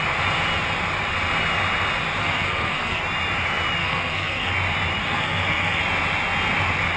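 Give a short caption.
Wind rushing over the microphone of a paraglider in flight, a steady roar that swells and eases a few times.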